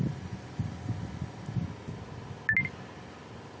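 A sharp click about two-thirds of the way in, heard as a quick press-and-release pair, over faint low background noise.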